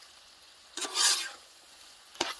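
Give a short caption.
Spiced mutton pieces sizzling on a hot tawa.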